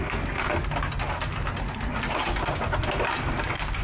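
Small irregular plastic clicks and scrapes as a pocket screwdriver lifts the locking clip on a headlight wire connector and the connector is worked loose, over a low steady hum.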